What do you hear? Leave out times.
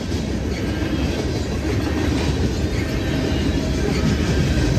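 Union Pacific freight train's cars rolling fast through a grade crossing.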